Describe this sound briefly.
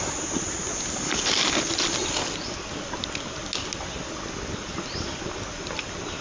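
Wood fire crackling faintly, with a few sharp pops.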